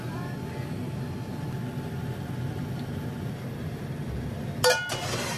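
A metal ladle strikes a carbon-steel wok near the end: one sharp, ringing clang, followed briefly by the ladle scraping in the pan. A steady low rumble runs underneath throughout.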